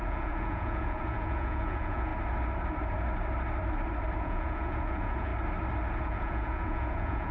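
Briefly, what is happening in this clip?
V8 engine of a dirt Super Late Model race car running loud and steady at an unchanging pitch, heard from on board the car.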